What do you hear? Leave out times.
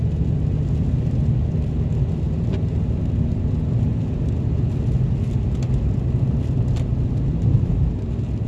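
Steady low rumble of a vehicle driving on a highway, heard from inside its cabin.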